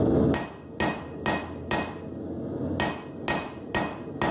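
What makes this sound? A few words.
hammer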